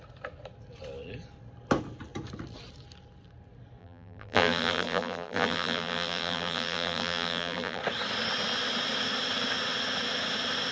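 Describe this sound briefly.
Ice cubes and cooked black beans clattering into a plastic blender jar.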